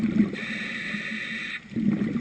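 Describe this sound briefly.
Scuba diver breathing through a regulator, heard through the camera's underwater housing: each inhale draws a hiss from the regulator, and each exhale releases a rumble of bubbles.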